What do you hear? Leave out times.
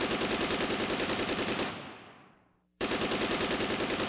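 Gunfire.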